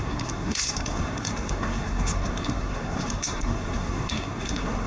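A sharp plastic snap as a clip-on cover is pulled off a Tamiya Mini 4WD AR chassis, about a second in, followed by a few faint clicks of small plastic parts being handled and set down.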